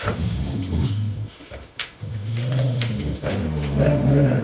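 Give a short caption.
Boxer dogs growling at each other in long, low, sustained growls with short breaks, cut by a few sudden sharp sounds.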